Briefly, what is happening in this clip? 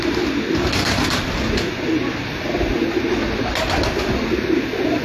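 Domestic pigeons cooing, a low repeated murmur.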